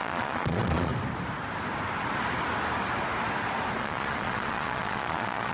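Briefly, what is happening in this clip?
Fireworks display.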